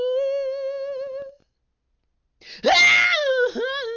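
A lone female voice singing unaccompanied: a long held note with vibrato that stops about one and a half seconds in, then a second of silence, then a loud, rough, screamed high note about three seconds in before the singing carries on.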